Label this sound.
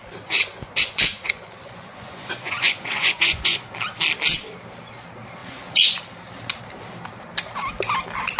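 budgerigar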